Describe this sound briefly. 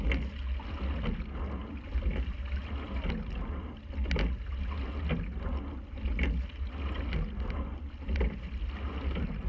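Quadruple scull under way at racing pace.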